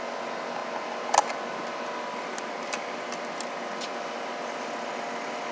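Pliers and wire being worked at a plastic electrical box: one sharp snap about a second in, then a few fainter clicks, over a steady mechanical hum with faint tones.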